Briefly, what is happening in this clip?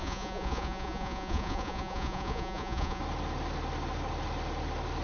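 Fire truck engine idling, a steady drone throughout.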